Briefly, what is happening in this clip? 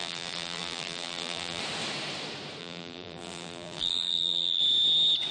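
Continuous dense clatter of airsoft guns firing and BBs striking the plywood walls of an indoor arena.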